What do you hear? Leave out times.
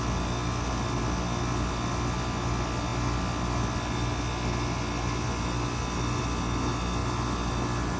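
Goodman 3.5-ton packaged heat pump running in cooling mode: a steady hum from the compressor and condenser fan.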